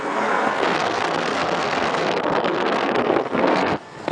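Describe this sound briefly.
Scooter ridden at speed around a race track: heavy wind rush on the microphone over the scooter's engine.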